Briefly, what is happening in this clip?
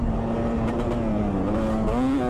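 2005 Kawasaki KX250's single-cylinder two-stroke engine being ridden hard, its pitch rising and falling over and over with the throttle.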